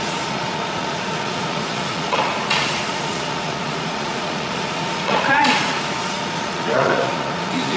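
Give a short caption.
Hand-cranked flywheel meat slicer cutting cured ham.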